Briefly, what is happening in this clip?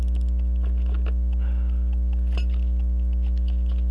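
Steady electrical hum, the loudest sound throughout, with faint metallic ratchet clicks as a Waltham key-wind pocket watch movement is wound with a watch key, coming in a few short runs.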